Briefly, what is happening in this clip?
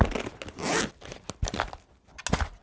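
A run of everyday close-up handling sounds: clicks and rustles.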